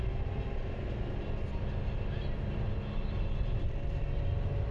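Engine and road noise of a moving vehicle heard from inside the cabin: a steady low drone with a constant engine tone.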